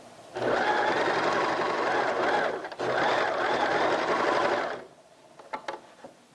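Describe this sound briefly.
Domestic electric sewing machine stitching in runs.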